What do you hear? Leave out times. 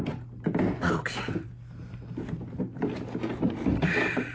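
Knocks, clicks and scraping of hard plastic as a long rod is pushed and twisted into the molded plastic body of a Step2 Whisper Cruiser push car.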